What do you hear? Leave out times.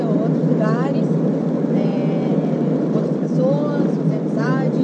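Steady engine and road noise inside the cabin of a moving VW Kombi camper van, heard under people talking.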